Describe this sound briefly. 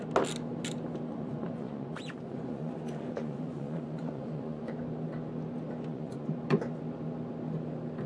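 Scattered clicks and metallic clinks of hand tools and clips as an old brake line is worked loose on a motorcycle, a few clusters of sharp clicks, over a steady low hum.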